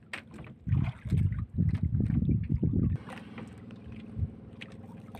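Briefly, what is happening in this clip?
Wet fishing net being hauled in by hand over a boat's side.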